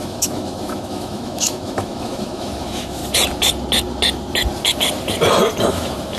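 Small plastic toys being handled: a quick run of light clicks and taps about halfway through, then a brief pitched sound that rises and falls.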